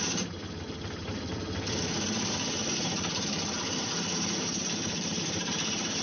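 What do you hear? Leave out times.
Wood lathe spinning a large wooden blank while a gouge cuts into it, a loud steady rough cutting noise as the blank is turned down and shavings fly off.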